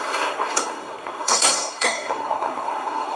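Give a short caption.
A metal spoon stirs hot coffee with melted butter and coconut oil in a stainless steel pot, clinking against the sides a few times.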